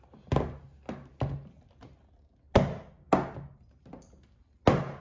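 Plastic toy figures, a Godzilla and a Jurassic World Carnotaurus, banged and stomped onto a table: about six sharp knocks at uneven intervals.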